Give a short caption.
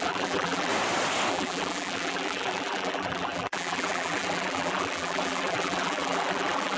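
Small spilling breakers on a shelly, sandy Gulf of Mexico beach: a continuous wash of surf that swells and eases as each wave breaks.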